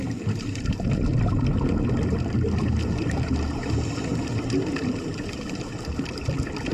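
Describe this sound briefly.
Scuba diver's exhaled bubbles heard underwater.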